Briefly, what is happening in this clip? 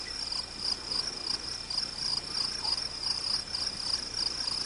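A high-pitched insect chorus trilling steadily with a fast pulse, typical of crickets.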